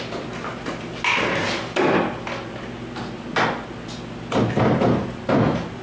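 Loose steel rear fender on a Triumph TR6 body being shifted and pressed by hand against the body for a trial fit: a string of separate knocks and clunks of sheet metal, with a short scrape. The loudest clunks come about two and five and a half seconds in.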